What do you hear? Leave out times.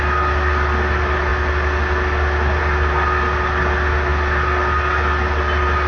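Steady electrical hum and hiss with faint, constant tones: the background noise of the recording setup, with no speech.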